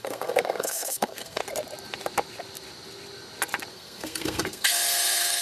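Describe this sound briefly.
Small tools and knife parts clicking and knocking as they are handled on a workbench.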